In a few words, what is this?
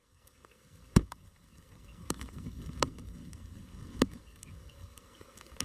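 clicks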